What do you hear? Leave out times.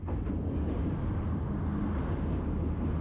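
Blue-and-white regional passenger train crossing a steel truss bridge close by.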